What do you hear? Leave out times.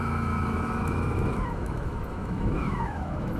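Motorcycle engine pulling away and running up through its gears, its pitch rising and settling, with wind rushing over the camera mic.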